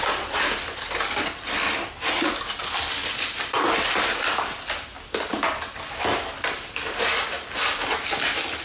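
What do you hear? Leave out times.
Small hard objects being handled and set down: irregular clinks, clicks and knocks.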